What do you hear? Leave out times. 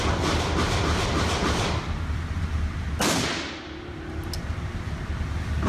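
A 1944 Tula-made Nagant M1895 revolver firing 7.62×38mmR rounds slowly and one at a time.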